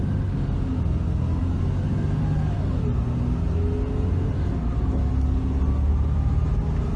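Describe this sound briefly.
Interior noise of a Wrightbus Streetlite single-deck bus under way.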